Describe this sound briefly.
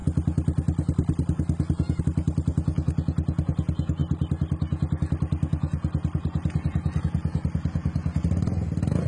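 Yamaha YBR 125 motorcycle's single-cylinder four-stroke engine idling steadily.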